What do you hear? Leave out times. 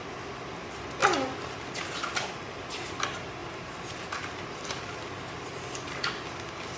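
Pages of a glossy photo book being turned by hand: soft paper rustles and light taps.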